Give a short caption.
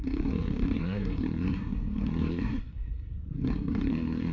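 Enduro dirt bike engine revving hard, rising and falling in pitch with frequent short throttle cuts, heard close-up from a bike-mounted onboard camera.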